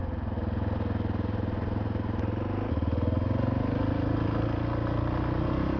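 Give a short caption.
Honda XR650R single-cylinder four-stroke engine, with a freshly rebuilt top end, an uncorked exhaust and a stage one Hot Cams camshaft.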